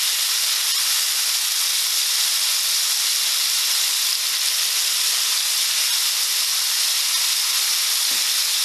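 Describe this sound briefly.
Sliced mushrooms sizzling steadily in hot olive oil in a frying pan, stirred with a wooden spoon.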